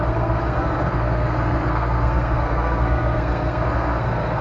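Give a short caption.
Ursus C-385 tractor's four-cylinder diesel engine running steadily while driving, heard from inside the cab.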